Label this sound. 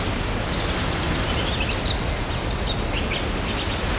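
surf, birds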